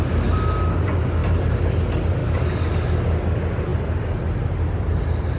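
A motor running with a steady low rumble, with a short faint whine about half a second in.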